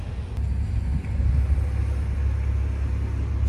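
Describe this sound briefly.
A car passing on the road, its tyre noise fading away.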